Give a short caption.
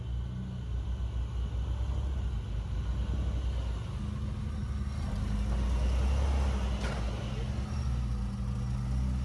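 An off-road 4x4 truck's engine running under load on a trail, its pitch rising and falling as the throttle changes.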